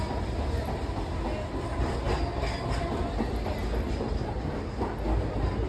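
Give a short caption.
Inside a moving local passenger train carriage: the steady loud rumble and rattle of the coach running on the rails.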